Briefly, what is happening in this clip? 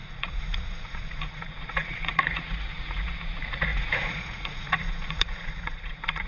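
Wind rushing over a camera mounted on a hang glider in flight: a steady rush with a low hum, broken by scattered sharp ticks.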